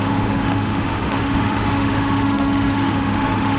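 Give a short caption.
Heavy diesel engine of a motor grader running steadily.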